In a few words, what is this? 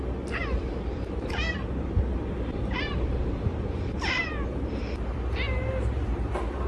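cat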